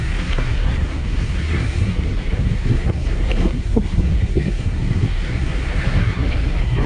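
Wind buffeting the microphone during a mountain bike ride on a dirt singletrack: a steady low rumble, with scattered knocks and rattles from the bike over bumps in the trail.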